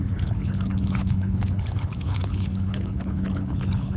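A dog chewing and biting into a slice of watermelon: a run of irregular wet crunching clicks as it bites the flesh and rind. A steady low hum runs underneath.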